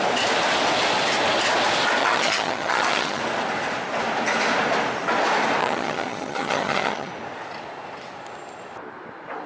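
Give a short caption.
SEPTA Market-Frankford Line elevated metro train running past close on its steel viaduct, wheels clattering over the rail joints.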